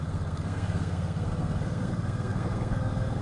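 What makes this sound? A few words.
motorcycle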